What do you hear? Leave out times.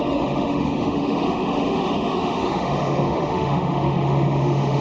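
Twin-turboprop airliner climbing out overhead just after takeoff.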